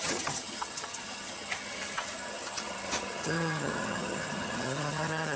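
A few light clicks and handling knocks over a steady low hum, then a man humming two drawn-out notes, the second bending up and back down.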